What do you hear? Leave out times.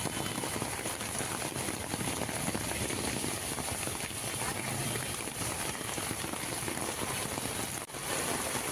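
Steady outdoor noise of rain and vehicle engines on a flooded city street.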